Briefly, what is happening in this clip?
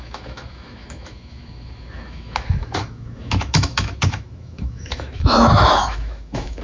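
Irregular light clicks and taps throughout.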